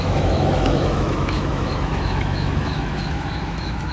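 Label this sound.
cricket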